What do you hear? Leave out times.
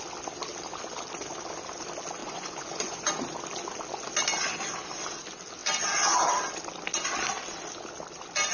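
Curry gravy bubbling at a boil in a kadai, a steady hiss.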